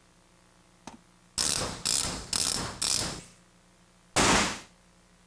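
Mechanical clacks: four sharp hits about half a second apart, each ringing briefly, then a single louder hit about a second later.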